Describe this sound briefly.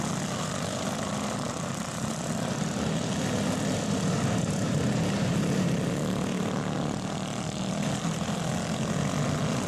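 Several racing garden tractors' small engines running together as they race, a steady overlapping engine drone.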